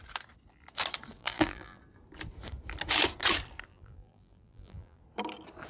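Sharp metallic clicks and clacks of an AR-15 rifle being handled and readied at the bench, the loudest two about halfway through, over a low rumble of wind on the microphone.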